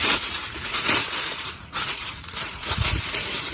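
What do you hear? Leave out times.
Aluminium foil crinkling and crumpling as hands fold and wrap it into a food parcel, in irregular bursts of crackling rustle.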